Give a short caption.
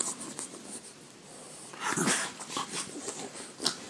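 A French bulldog breathing noisily in irregular bursts as she is rubbed, mixed with the rustle of a hand on her fur and on a fleece blanket.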